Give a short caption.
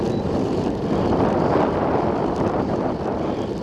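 Wind rushing over an action camera's microphone as it travels along a road: a steady, loud rush with no engine tone.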